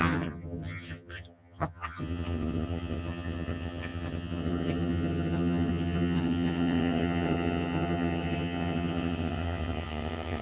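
A loud splash as a swimmer goes into the sea. After a short gap comes a steady, muffled underwater rumble and hiss with a low hum, picked up by a microphone under the water.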